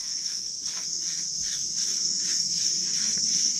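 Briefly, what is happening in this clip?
Steady, high-pitched chorus of insects droning throughout.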